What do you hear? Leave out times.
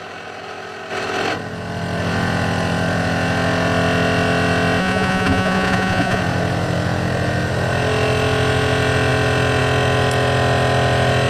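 Excavator-mounted vibratory pile hammer driving a steel sheet pile into the ground, with the carrier excavator's diesel engine running under load.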